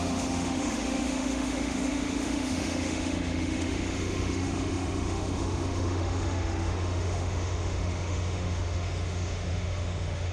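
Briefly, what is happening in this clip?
Motor engine running steadily with a low drone, its pitch shifting in steps several times, over a constant rumble of motion noise.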